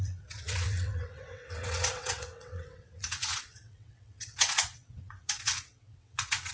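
Windmill puzzle cube's plastic layers being turned by hand: a run of quick, faint clicking turns, roughly one or two a second.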